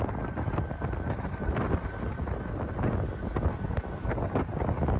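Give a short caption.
Wind buffeting the microphone in irregular gusts over passing road traffic.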